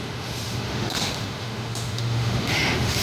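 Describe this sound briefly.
Metal fork and spoon clinking and scraping against a ceramic bowl as noodles are lifted and twirled.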